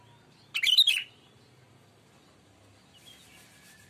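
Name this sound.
bulbul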